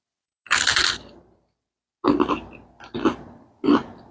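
Close-miked eating: a crisp bite about half a second in, then a string of chews, roughly one every two-thirds of a second.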